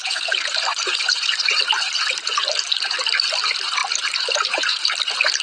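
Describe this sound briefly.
Running water, splashing steadily without a break.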